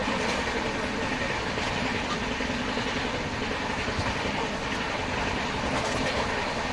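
Shatabdi passenger coach running at speed, heard from its open doorway: a steady rumble of wheels on the rails and air rushing past the door, with a few faint scattered clicks from the track.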